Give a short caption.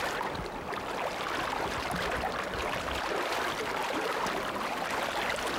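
Shallow river water running and splashing as several people in boots wade through it together.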